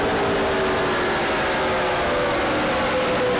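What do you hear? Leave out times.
ARCA stock cars running flat out down the straight, several engines loud at once, their pitch slowly falling as the cars pull away toward the turn.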